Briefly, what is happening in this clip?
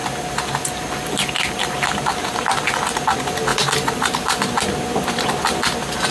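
Close-miked chewing and crunching of food.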